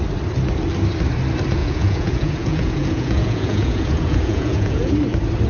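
City street traffic: car engines running as cars drive slowly past close by at a crossing, a steady low rumble.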